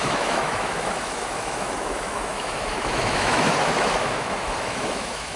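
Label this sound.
sea waves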